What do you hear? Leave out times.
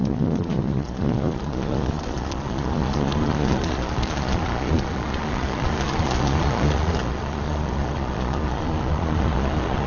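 Diesel locomotive engine running steadily, with wind buffeting the microphone and scattered crackling.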